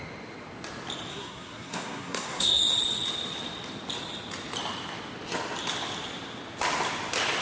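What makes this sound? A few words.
badminton racket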